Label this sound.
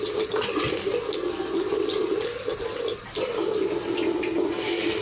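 water tap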